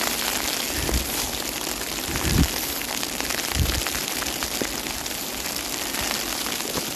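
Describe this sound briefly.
Steady rain-like patter and hiss of heavy wet snow falling, with irregular low thumps on the microphone.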